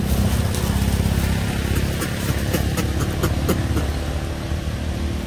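A steady low engine rumble with a rapid pulse, like a small motor idling, with scattered light clicks and rustles of dry leaves.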